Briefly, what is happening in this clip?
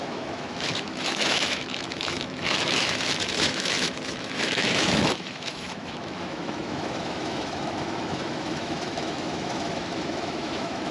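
Clothing rustling in bursts as garments are pulled from a pile and held up, over a steady low mechanical hum.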